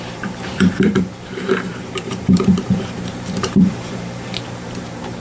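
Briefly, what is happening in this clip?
Scattered small clicks and taps of an Allen key working the grip screws on a pistol frame, with the gun being handled on the bench.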